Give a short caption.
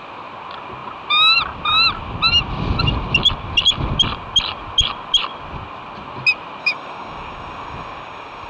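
Bald eagle giving bouts of high, piping chitter calls, several quick notes per bout, with short pauses between bouts: the nesting female's calls for help while ravens try to steal her egg.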